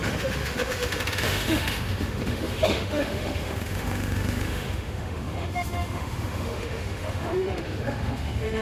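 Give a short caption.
Bus-stand street noise: a large bus engine idling nearby with a steady low hum, under traffic and people's voices.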